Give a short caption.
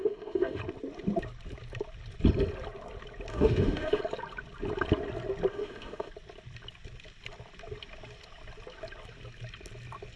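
Muffled underwater water noise from a submerged camera: gurgling and sloshing with irregular louder rushes, like bubbles or water churning past the housing.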